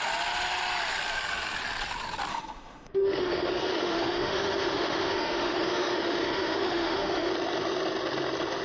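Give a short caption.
Edited run of outdoor clips of a small electric RC buggy being driven: mixed motor whine, tyre and wind noise that changes abruptly at each cut.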